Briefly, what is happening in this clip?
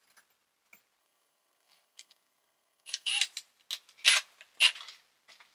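Workshop handling noises: scattered light clicks.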